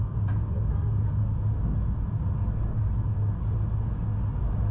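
Tram running along the track, heard from inside at the rear of the car: a steady low rumble of wheels on rails and running gear, with a couple of faint clicks.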